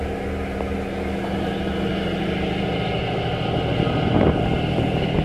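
A car ferry's engines droning steadily under way, with water rushing in the churned wake.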